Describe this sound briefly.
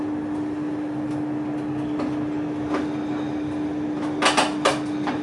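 Knife and baked potato knocking and clicking on a plastic cutting board as the potato is set down and cut in half.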